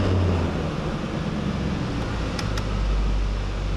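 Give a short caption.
BMW E39 540i's 4.4-litre M62 V8 starting and idling steadily.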